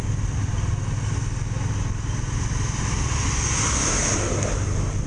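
Motorcycle on the move: a steady loud low rumble from the engine and road. About three and a half seconds in, a rush of noise swells and fades as the bike passes a truck.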